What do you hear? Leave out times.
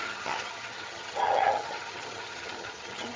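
Chopped tomato and onion frying in a kadai with a steady sizzle, while a steel spatula scrapes and clatters against the pan as it stirs.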